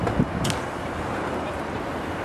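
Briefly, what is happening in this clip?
BMX bikes riding in a concrete skatepark: tyres rolling and scraping on concrete, with scattered clicks and knocks.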